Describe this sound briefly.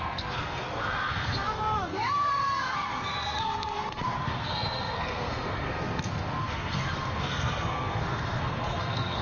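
The noise of a large hall full of volleyball courts: many players' and spectators' voices calling and chattering, with volleyballs being struck and bouncing on the hard court floors again and again.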